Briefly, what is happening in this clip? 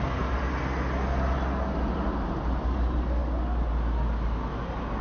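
Street traffic: passing motor vehicles with a steady low engine rumble and road noise.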